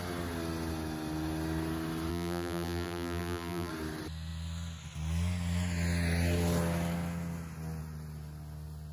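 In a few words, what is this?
snowmobile engine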